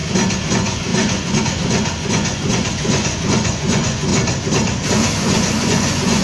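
Automatic through-hole component insertion machine running, its insertion heads working over a printed circuit board with a steady, rapid mechanical clatter.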